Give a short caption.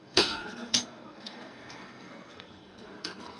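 Eating by hand from steel plates: a few sharp clinks against the metal plates.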